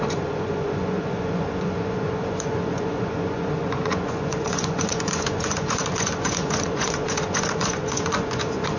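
A hand screwdriver driving a small screw into a laptop's frame: a quick, irregular run of sharp clicks beginning about three and a half seconds in, over a faint steady hum.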